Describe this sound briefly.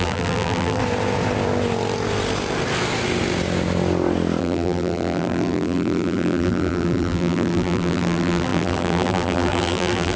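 Diesel engine of a loaded Mitsubishi Fuso Canter light dump truck running as it manoeuvres.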